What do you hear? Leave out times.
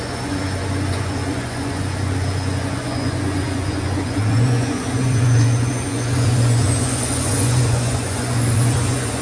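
Wright Eclipse SchoolRun bus heard from the back seats while under way: a steady deep engine drone with road noise.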